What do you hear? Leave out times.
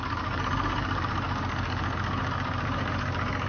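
P-pumped 24-valve Cummins inline-six diesel running at idle in a Clark Michigan 75 wheel loader, with a steady high whine over the engine note. The low engine note shifts a few times.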